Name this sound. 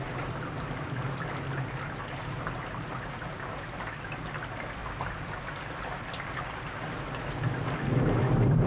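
thunder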